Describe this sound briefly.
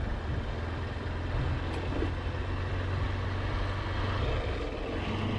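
Motorcycle engine running steadily while riding along a road, with a haze of road and wind noise over it.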